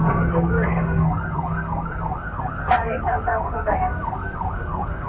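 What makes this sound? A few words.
police siren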